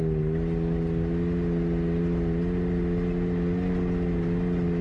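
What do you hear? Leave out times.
A motor vehicle's engine drones steadily at cruising speed with road noise.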